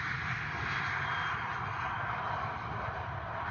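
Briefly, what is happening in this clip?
Airbus A320 jet engines at takeoff power on departure, a steady loud rush.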